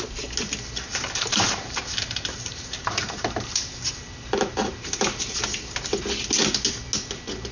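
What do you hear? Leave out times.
Flathead screwdriver loosening metal hose clamps on an air intake pipe: a run of small, irregular metallic clicks and ticks.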